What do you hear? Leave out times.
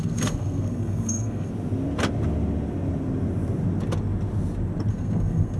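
Inside a Toyota Vellfire's cabin while driving: a deep, loud rumble of engine and road noise with scattered light clicks and rattles.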